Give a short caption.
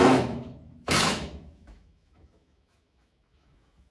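Cordless drill running.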